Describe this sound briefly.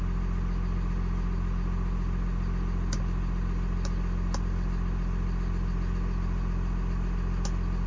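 Box truck engine idling steadily while it warms up, heard from inside the cab.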